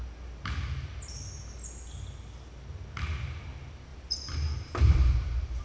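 Basketball shoes squeaking on a hardwood gym floor, several short high squeaks, mixed with basketball bounces and thuds in a large gymnasium. The loudest is a heavy low thud a little past four and a half seconds in.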